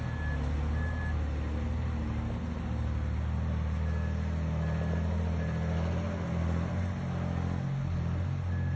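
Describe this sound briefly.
Heavy diesel earthmoving machinery running hard.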